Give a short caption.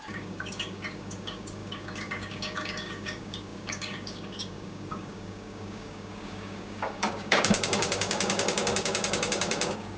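Braising liquid trickling through a mesh strainer into a saucepan.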